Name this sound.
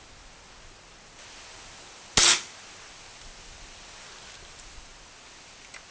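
air rifle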